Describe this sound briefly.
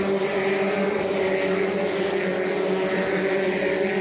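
Open-wheel single-seater race car engines running at speed as the cars pass, a continuous engine note with slow rises and falls in pitch.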